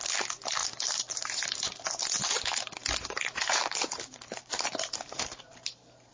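Plastic wrapper of a trading card pack crinkling as it is torn open and the cards are pulled out, a quick run of crackles that dies away about a second before the end.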